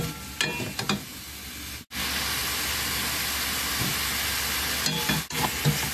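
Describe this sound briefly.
King oyster mushrooms, carrots and shiitake stir-frying in a pan: a steady sizzle, with the wooden spatula clacking and scraping against the pan as the pieces are tossed.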